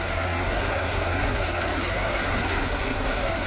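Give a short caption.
Sugar syrup boiling hard in an aluminium pot on a gas stove, a steady low rumble with a bubbling hiss above it, while a silicone spatula stirs it. The syrup is still thin and is being boiled down to thicken.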